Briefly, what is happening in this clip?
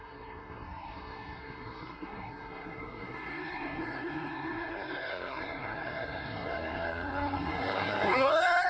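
Fire truck's mechanical siren winding down in one long, slow falling wail.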